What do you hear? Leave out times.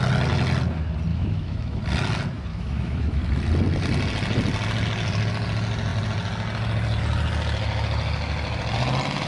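Off-road vehicle engines revving under load as rock buggies and a lifted mini-truck climb a steep rocky dirt hill.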